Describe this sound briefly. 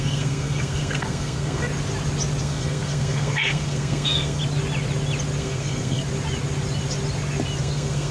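Wetland birds giving short, scattered calls.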